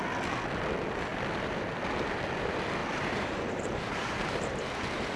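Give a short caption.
Steady rush of air and airframe noise picked up by a camera riding on an electric RC glider (E-Uhu) in flight.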